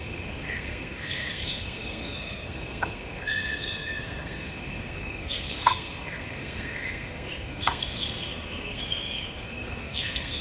種瓜路, 桃米里 Puli Township - Bird sounds
Face to the woods, Bird sounds
Zoom H2n MS+XY
Puli Township, Nantou County, Taiwan, 5 May 2016, ~11:00